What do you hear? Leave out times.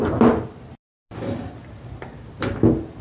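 Handling noise from wiring contactors: a series of sharp knocks and clicks as wires are pushed into and fastened on the plastic contactor terminals.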